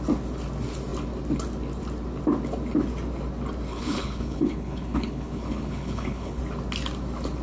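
A person biting into and chewing a fried fish sandwich, faint and soft, with no crunch from the soggy breading. A few short clicks stand out from the chewing.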